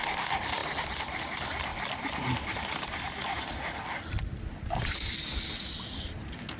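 Topwater fishing lure being worked back across calm river water on a rod and reel, with light water and boat noise, a few sharp ticks, and a hiss lasting just over a second about five seconds in.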